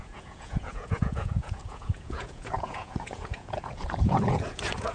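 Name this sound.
dog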